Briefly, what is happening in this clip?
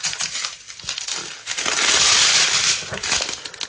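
Small plastic bags of diamond painting drills crinkling as they are handled and laid down.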